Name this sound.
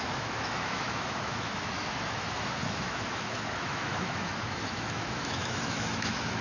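traffic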